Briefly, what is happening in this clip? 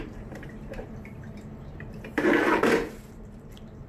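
Battery-powered cat toy's small motor whirring in a repeating on-off cycle.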